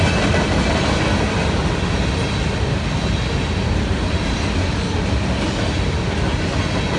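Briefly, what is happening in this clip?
Empty covered hopper cars of a freight train rolling past: the steady noise of steel wheels on rail.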